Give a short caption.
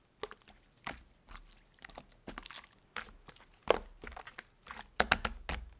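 Clear slime being stretched, folded and squeezed by hand: wet squishing with many irregular sharp clicks and pops of trapped air bubbles.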